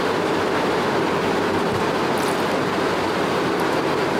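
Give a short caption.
Steady background noise: an even hiss with a faint low hum underneath, unchanging throughout, with only a couple of faint clicks.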